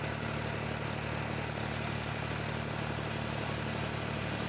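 An engine running steadily at idle: an even low hum under a wash of noise.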